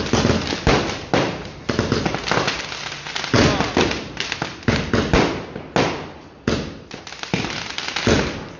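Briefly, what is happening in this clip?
Vadivel 100-shot aerial firework cake firing.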